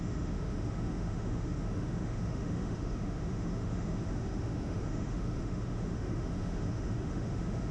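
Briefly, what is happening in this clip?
Helicopter in flight: a loud, steady drone of engine and rotor, with a few thin, steady high tones over it.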